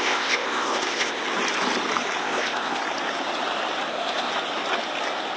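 Steady rush of river water, an even hiss without speech.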